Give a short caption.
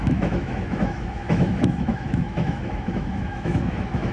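Electric commuter train running at speed, heard from inside the passenger car.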